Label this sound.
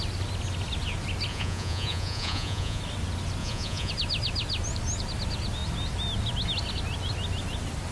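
songbird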